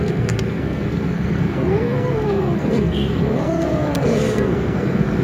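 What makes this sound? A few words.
cat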